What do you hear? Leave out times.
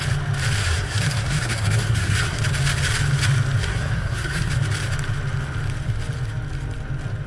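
Steady low rumble of a plow truck's LML Duramax 6.6-litre V8 turbodiesel driving through deep snow, picked up by a microphone mounted outside on the plow.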